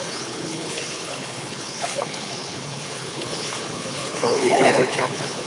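A brief wavering vocal call, the loudest thing here, about four and a half seconds in, over a steady outdoor background with faint high chirps recurring every second or two.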